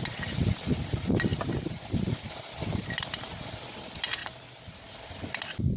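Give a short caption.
Sliced potatoes frying in oil in a steel sac pan.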